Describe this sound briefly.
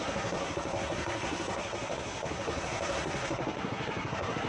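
Engine-driven mobile circular saw running steadily while waru-wood planks are ripped lengthwise through the blade, the cutting adding a harsh hiss over the engine's steady drone that grows and eases in long passes.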